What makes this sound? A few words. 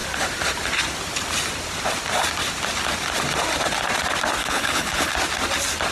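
pen on paper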